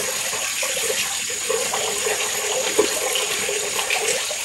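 Water running and trickling steadily into a pond, with one brief tap about three seconds in.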